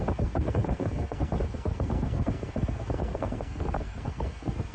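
Wind buffeting the microphone outdoors: a continuous low rumble with rapid, irregular crackles.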